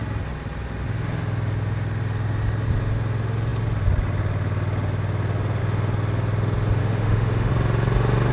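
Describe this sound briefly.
Honda NT1100's 1084 cc parallel-twin engine running at a steady cruise, heard from the saddle with wind rush, its drone dipping briefly a few times.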